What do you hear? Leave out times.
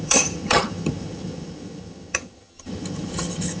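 Metal spoon clinking and tapping against a small ceramic bowl while stirring a sauce.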